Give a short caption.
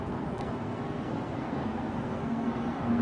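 Road traffic: car engines and tyres running steadily.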